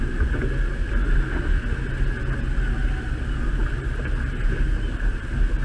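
Wind and water aboard a Shrimper 19 sailing under way: a steady low rumble of wind buffeting the microphone over a constant wash of water along the hull.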